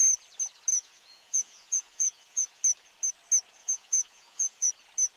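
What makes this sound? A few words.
kingfisher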